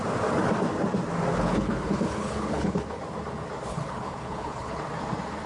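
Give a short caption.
Irish Rail 22000 Class InterCity railcar passing close at speed.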